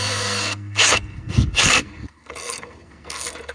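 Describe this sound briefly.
Ryobi cordless drill running in short spurts as it drives screws into a wooden 4x4 post.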